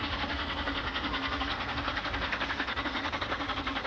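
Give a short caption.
Narrow-gauge steam locomotive running under steam.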